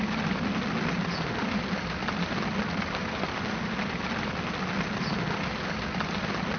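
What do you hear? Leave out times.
Steady rain falling, an even hiss of drops without a break.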